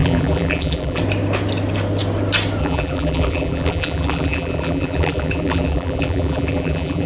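Metal fork tines clicking and scraping against a glass salad dish, with faint chewing; a sharper clink about two and a half seconds in and another about five and a half seconds in.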